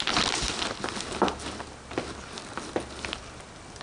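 French tulle netting rustling and crinkling as it is handled. Dense crackling in the first second, then a few separate light ticks that thin out.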